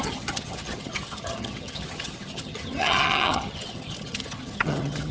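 Goat bleating: one wavering call about two and a half seconds in, lasting about half a second, with a shorter call at the very start.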